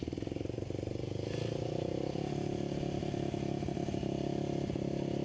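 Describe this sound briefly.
Quad (ATV) engines running at low speed, the nearest one's pitch rising and falling several times as the throttle is opened and closed.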